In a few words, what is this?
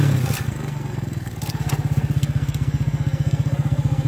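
motorcycle engine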